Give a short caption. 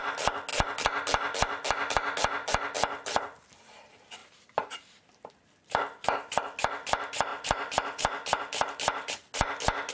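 Chef's knife slicing an onion on an end-grain wooden cutting board, each stroke a crisp tap of the blade on the wood.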